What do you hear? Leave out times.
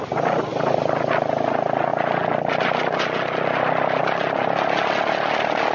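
Motorcycle engine running at a steady riding speed, with wind rushing over the microphone.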